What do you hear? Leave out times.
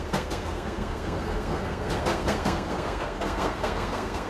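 Bangladesh Railway intercity passenger coaches rolling along the track, with a steady low rumble and the wheels clacking over rail joints in quick, irregular runs.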